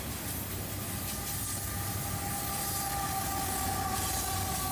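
Freight train cars rolling through a curve, steel wheels squealing against the rail in two steady high tones, over a continuous low rumble; the mid-train diesel locomotive draws level near the end.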